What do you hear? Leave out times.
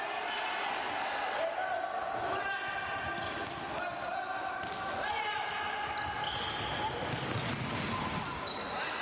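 Futsal match play in a sports hall: a ball being kicked and bouncing on the court floor again and again, with players' shouts and calls, all echoing in the large hall.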